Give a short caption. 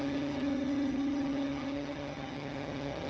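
Atlas Copco ZT 250 VSD-FF oil-free rotary screw air compressor running under load: a steady hum and whine whose level swells and fades a little.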